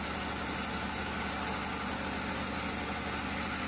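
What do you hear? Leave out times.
Vertical band sawmill running with a steady mechanical hum while sawing a log.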